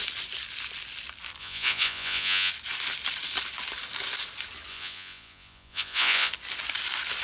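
Plastic bubble wrap crinkling and crackling as a hobby knife slits it and hands handle and pull at it, with scattered sharp clicks and a louder stretch of crinkling about five and a half seconds in.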